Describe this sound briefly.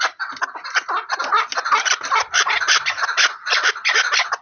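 Partridges calling in a rapid, unbroken chatter of repeated notes.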